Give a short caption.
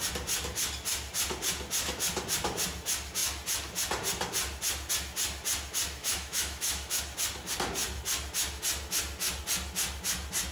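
A coal forge fire with its air blower running steadily.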